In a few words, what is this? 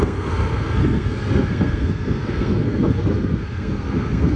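jet engine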